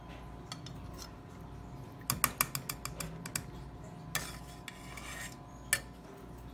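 Metal kitchenware clinking and clattering against a wire rack and pan as marinated chicken pieces are laid out: a quick run of sharp clinks a little over two seconds in, a short scrape, then one more clink.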